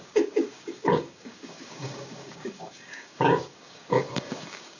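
Pigs, a nursing sow and her piglets, giving short grunts, about half a dozen separate ones spaced irregularly, as the piglets nose for teats.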